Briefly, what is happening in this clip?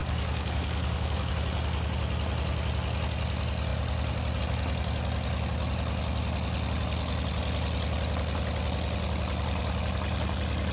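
Douglas A-1 Skyraider's Wright R-3350 18-cylinder radial engine running steadily at low taxi power, propeller turning.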